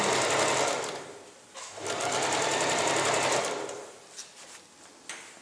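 Electric sewing machine stitching a zipper tape onto fabric: it runs in two spells of a second or two with a short pause between, then stops, followed by two light clicks.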